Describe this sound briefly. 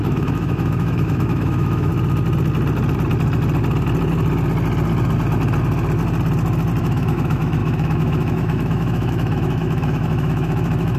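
Rotax 462 UL liquid-cooled two-stroke twin on a paramotor trike, running at a steady speed and turning a 160 cm Kievprop propeller, with no revving up or down.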